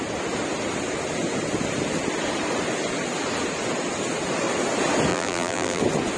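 Sea water rushing and splashing past a moving boat, a steady surging wash, with wind buffeting the microphone.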